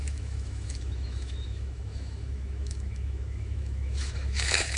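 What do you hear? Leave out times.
Footsteps crunching through dry leaf litter on the forest floor.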